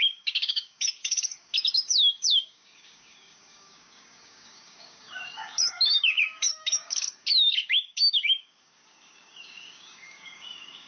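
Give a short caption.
Orange-headed thrush (anis merah) singing: four loud bursts of rapid, sharp, high notes.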